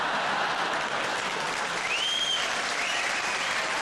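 Theatre audience applauding steadily after a punchline, with a brief rising whistle about halfway through.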